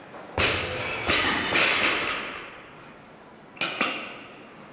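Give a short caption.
Steel barbell loaded with rubber bumper plates knocking against the platform and clanking during snatch reps.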